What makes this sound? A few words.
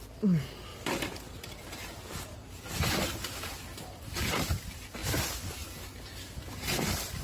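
scythe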